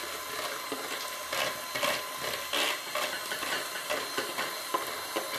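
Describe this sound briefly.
Handheld electric mixer running steadily, beating eggs and sugar until light and frothy, with light clinks from a wire whisk stirring in a glass bowl.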